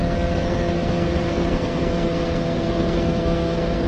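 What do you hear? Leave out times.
Racing kart's 125cc two-stroke engine running at high revs with the rush of air past the microphone.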